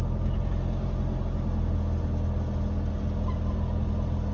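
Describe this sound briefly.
Engine and road noise of a Dethleffs motorhome heard from inside its cab while driving, a steady low hum.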